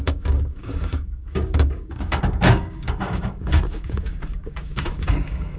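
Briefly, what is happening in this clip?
Irregular metal clicks and scrapes of a wrench working the threaded gas hose fitting under a gas tankless water heater, over a steady low rumble.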